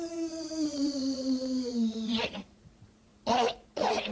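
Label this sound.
throat clearing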